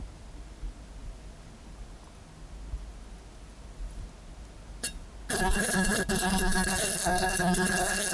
Poznan, Mateckiego Street - trapped fly
a fly trapped itself in a bedside lamp